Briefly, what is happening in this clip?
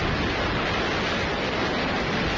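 Steady rush of wind on the microphone of a motorcycle on the move.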